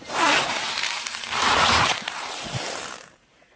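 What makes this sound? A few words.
car tyre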